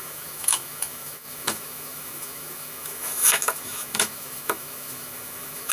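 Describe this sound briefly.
Kitchen knife cutting carrot into thin strips on a wooden cutting board: irregular sharp knocks as the blade meets the board.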